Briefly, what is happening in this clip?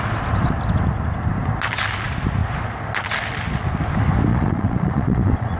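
Three sharp blank-pistol shots.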